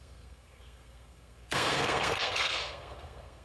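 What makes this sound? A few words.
rifle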